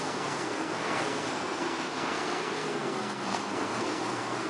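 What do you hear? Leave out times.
A pack of 360 sprint cars racing, their methanol-fuelled V8 engines running together. Each engine note rises and falls as cars accelerate and lift through the turns.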